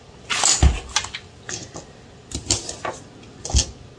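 Small dice clicking and knocking against each other and the tabletop as they are handled and counted: a short cluster of clicks a little under a second in, then a few single clicks.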